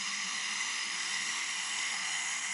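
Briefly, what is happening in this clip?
Twin Otter turboprop engines running steadily on the ground, a constant rushing hiss with no change in pitch, heard played back through a TV speaker.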